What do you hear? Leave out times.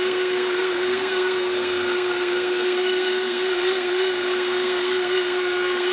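Countertop blender motor running, pureeing sunflower seeds and water into a thick crema.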